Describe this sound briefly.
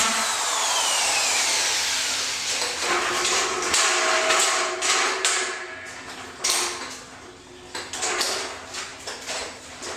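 Handheld power tool working on sheetrock. A falling whine early on as its motor winds down, with clatter in between.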